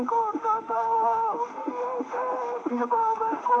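A century-old digitized wax-cylinder recording of a man singing in Menominee, in short phrases of held notes that slide at their ends. The sound is thin and narrow, with a steady hiss of cylinder surface noise underneath.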